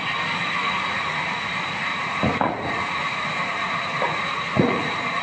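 Large vertical band saw running steadily, with a constant whine, while wooden planks are handled on its table, giving short knocks about two and a half seconds in and again about four and a half seconds in.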